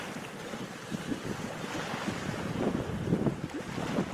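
Wind gusting against the microphone over the wash of a choppy sea, the buffeting heavier in the second half.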